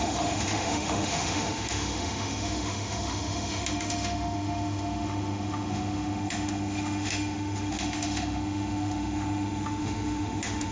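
Table-top wet grinder running steadily, its stone rollers turning in the stainless steel drum with a constant hum as soaked dal is added. About eight sharp metallic clinks at irregular intervals, from a spoon against the steel cup and drum.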